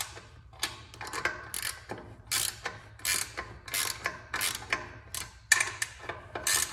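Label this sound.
ratcheting wrench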